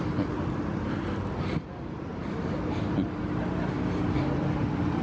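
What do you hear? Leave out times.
City street traffic.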